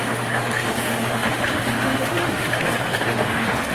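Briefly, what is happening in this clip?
Coconut-milk sauce bubbling at a simmer in a wok over a gas flame: a steady bubbling dotted with many small pops, over a low steady hum.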